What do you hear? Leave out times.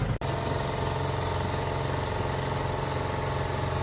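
Outrigger passenger boat's engine running steadily while under way, with a fast even pulse.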